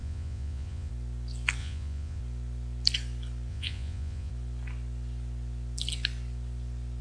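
A few short, wet mouth sounds as a person sips from a mug, about five of them spread out, over a steady low electrical hum.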